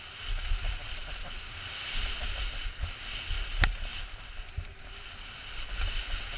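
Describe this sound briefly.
Onboard audio of a downhill mountain bike run at speed: wind buffeting the helmet-mounted microphone over a steady rush.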